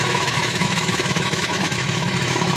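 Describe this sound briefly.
Direct-to-film inkjet printer printing.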